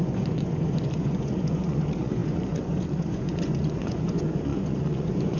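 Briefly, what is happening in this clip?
N-scale model freight train, double-headed by two Minitrix V160 diesel locomotives, rolling past close by: a steady rolling rattle of wheels on the rails over a low hum.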